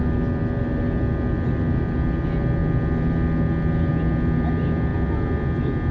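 Airbus A321-200 cabin noise in flight, heard from a window seat: a steady drone of engines and airflow with constant humming tones that do not change.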